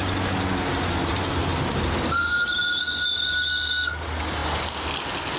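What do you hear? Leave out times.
Live-steam garden-railway model of a Vale of Rheidol locomotive running towards the camera with a steady hissing noise.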